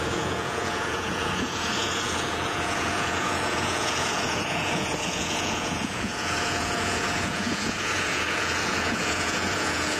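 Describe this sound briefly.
Diesel locomotives of a Union Pacific local approaching, a steady engine drone with a low rhythmic throb that grows steadily louder.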